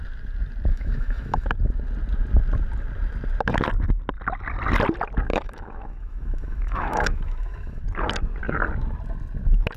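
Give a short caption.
Water gurgling and sloshing as picked up by an underwater camera, with many short knocks and splashes.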